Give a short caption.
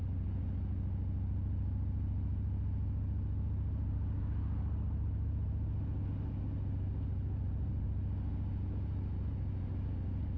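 Harley-Davidson Breakout's Milwaukee-Eight 114 V-twin engine running steadily, a deep low exhaust note with no marked revving.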